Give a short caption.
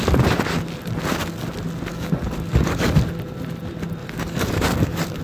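Steady low hum of an airliner cabin.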